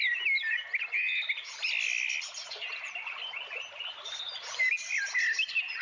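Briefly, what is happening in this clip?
A dense chorus of many wild birds chirping and calling at once, quick rising and falling notes overlapping without pause, over a steady rush of flowing water.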